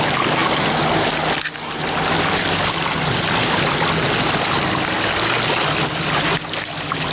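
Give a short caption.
Wind blowing across the microphone.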